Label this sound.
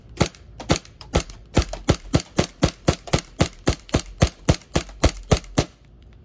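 BB gun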